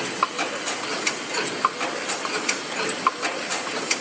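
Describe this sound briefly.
Paper cup making machine running: a steady mechanical clatter and hiss, punctuated by sharp, regular clicks as its rotary turret indexes and presses form the cups.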